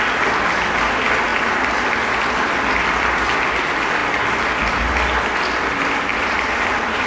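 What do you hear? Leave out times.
Audience applauding steadily, a dense and even clapping.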